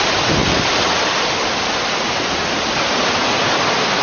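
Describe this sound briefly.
Steady rushing of wind and sea, heard from the open deck of a cruise ship under way.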